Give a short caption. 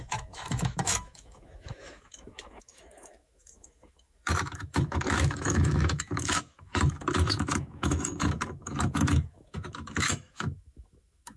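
A ring of metal keys jangling and clicking against a Simplex fire alarm pull station as its reset key is worked in the lock, in several bursts with short pauses between.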